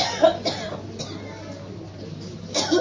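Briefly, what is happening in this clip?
A person coughing hard in two bouts.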